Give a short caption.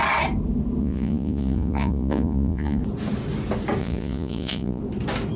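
Thread cones being handled on a sewing machine's thread stand: scattered light clicks and taps.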